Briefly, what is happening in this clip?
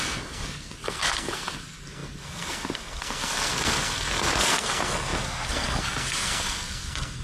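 A fabric cover rustling and flapping as it is thrown over a pop-up hub tent and pulled into place, with wind buffeting the microphone.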